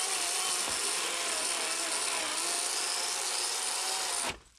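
Worx WG384 40-volt battery electric chainsaw with an 18-inch Oregon bar cutting into a living poplar log, its motor whine wavering in pitch under load. About four seconds in it stops suddenly as the log pinches the bar in the cut, leaving a few light knocks and clicks.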